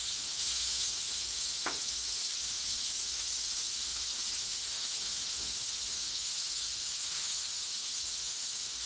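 Butter melting and pork butt steaks searing on a hot Blackstone flat-top griddle, a steady sizzle throughout, with a faint click about two seconds in.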